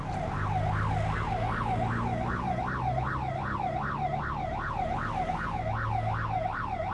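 Ambulance siren in a fast wail, its pitch sweeping up and down about three times a second, with a low engine hum underneath.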